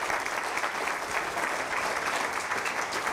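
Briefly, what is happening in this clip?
Audience applauding, many hands clapping together.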